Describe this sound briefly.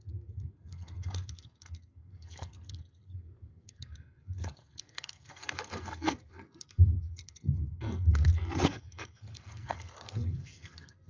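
Budgerigar pecking and cracking seeds on a millet spray: irregular dry crunching and crackling clicks, with husks and the spray rustling against the cardboard box.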